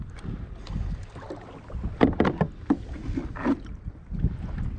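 Wind buffeting the microphone on a sit-on-top kayak, with a sharp click at the start and a few short knocks and splashes about two seconds in and again near four seconds, as a small thornback ray is hauled from the water onto the plastic deck and handled.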